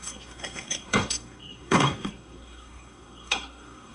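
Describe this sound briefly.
Cutlery clinking and knocking on a ceramic plate while a habanero pepper is cut in half: a string of irregular sharp clinks.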